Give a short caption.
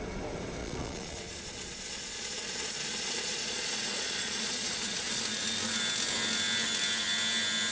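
Workshop machinery noise.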